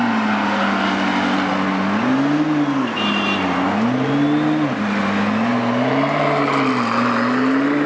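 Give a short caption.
McLaren P1's twin-turbo V8 revving in a run of short blips that rise and fall as the car pulls out.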